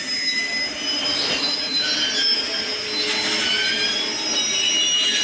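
Steel train wheels squealing against the rails: several high squeal tones that come and go over a steady noise of a train on the move.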